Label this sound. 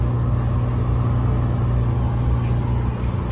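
mechanical hum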